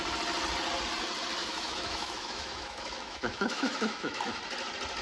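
Several electric desk fans running together: a steady rush of air from the spinning blades with an even motor hum.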